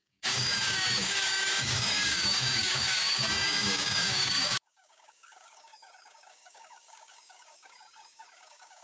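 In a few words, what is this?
power tool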